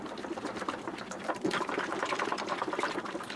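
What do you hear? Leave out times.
Primer thinned with water being stirred in a mixing container.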